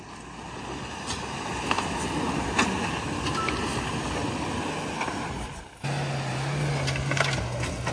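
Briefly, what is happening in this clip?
Toyota Fortuner's diesel engine revving hard as the SUV claws up a steep loose-dirt slope, tyres spinning and spraying dirt and stones.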